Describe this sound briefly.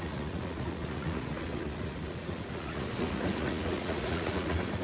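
Freight train of boxcars and tank cars rolling past at close range, steel wheels clattering over the rail joints.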